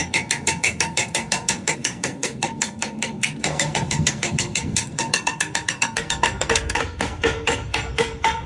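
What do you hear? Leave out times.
Machete blade chopping into a wooden axe-handle blank in rapid, evenly spaced strokes. After a short break, a flat metal file rasps back and forth along the wooden handle.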